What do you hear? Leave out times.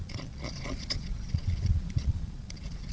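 A toothpick clicking and scraping against a small clear plastic container while stirring baby wash mixed with salt, as a slime attempt. Irregular light ticks.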